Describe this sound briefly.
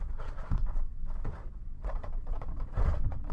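Cardboard trading-card hobby boxes being handled and set down on a table.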